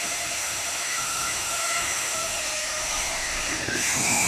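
Small quadcopter's four electric motors and propellers whining steadily as it hovers and flies, with the pitch dipping and then rising near the end as the throttle changes.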